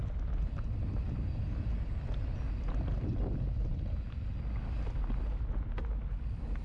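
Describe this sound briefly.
Wind buffeting the microphone of a camera riding on a mountain bike: a steady heavy rumble, with tyre noise and scattered knocks and rattles from the bike rolling over a forest trail.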